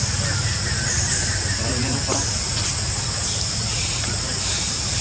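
Insects droning steadily in a high, even band, over a low steady rumble of outdoor background.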